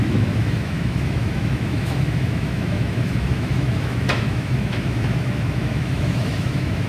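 Steady low rumble of room noise, with a brief low thump at the very start and a single sharp click about four seconds in.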